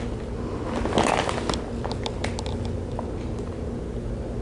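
Domestic cat eating a treat from a hand: faint crunching and small clicks, a quick cluster about a second in, then a few scattered crunches.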